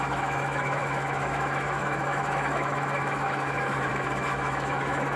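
Steady drone of a crab boat's engine and hydraulic line hauler running while line is hauled in over the sheave, holding one even pitch.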